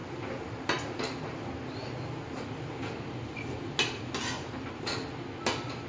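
Metal slotted spatula scraping and clinking against a metal kadhai while stirring a thick grated-coconut, sugar and milk mixture for coconut laddoo. Sharp clinks come about half a second in and several more in the second half, over a steady low background hum.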